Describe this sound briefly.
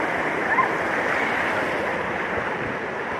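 Steady rush of water.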